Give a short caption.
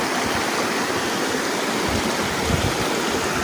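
Shallow creek flowing over rocks: a steady sound of running water.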